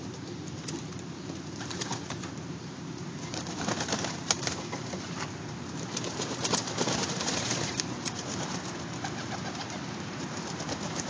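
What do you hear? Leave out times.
Domestic pigeons bathing in a tub of water, splashing and flapping their wings in flurries.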